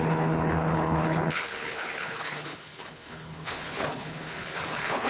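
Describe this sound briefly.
Tractor engine running steadily, driving a Ceccato Tritone PTO garden shredder.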